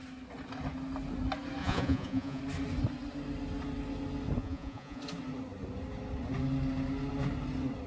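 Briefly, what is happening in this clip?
Volvo side-loading garbage truck's engine and lift-arm hydraulics running with a steady hum while the automated arm grips, lifts and tips a wheelie bin.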